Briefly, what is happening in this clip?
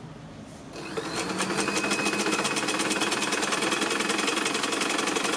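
Sewing machine stitching a jacket seam at a fast, steady speed in two runs.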